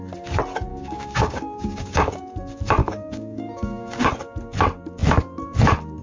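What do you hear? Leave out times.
Chef's knife shredding cabbage on a wooden cutting board.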